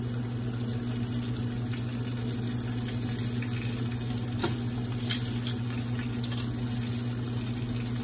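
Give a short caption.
Battered onion rings deep-frying in oil in a cast-iron skillet: a steady sizzling hiss over a low hum.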